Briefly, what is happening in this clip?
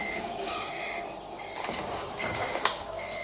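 Remote-control Mercedes Actros 6x6 truck model's sound unit: a steady engine-like noise.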